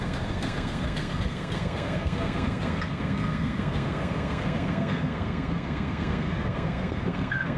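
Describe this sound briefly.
Two steam tank engines, GWR 813 and 7714, double-heading a passenger train pass close by with rapid, sharp exhaust beats.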